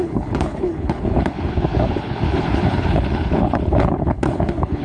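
Aerial firework shells bursting: a string of sharp bangs and crackles over a steady low rumble.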